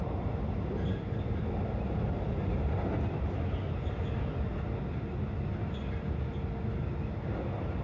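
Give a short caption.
Keikyu New 1000 series electric train running at speed, heard from the cab: a steady rumble of wheels on rail with occasional clacks.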